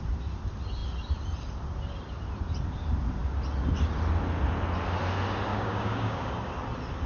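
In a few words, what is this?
traffic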